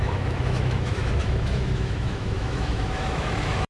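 Busy street traffic noise, a dense steady rumble of vehicles. It cuts off abruptly near the end and gives way to quieter street noise.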